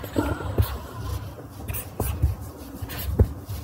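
A stylus writing on a tablet screen: light scratching strokes broken by several sharp taps, with a low steady hum underneath.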